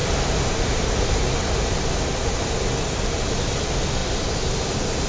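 Steady rush of air over a glider's canopy in free flight after tow release, with no engine, heard inside the cockpit as an even hiss over a low rumble.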